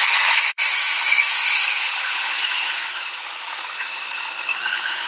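Electric food processor driven by a hand-mixer motor running loudly while chopping a bowl of mushrooms, then cutting out abruptly under half a second in. The cook suspects she overloaded it.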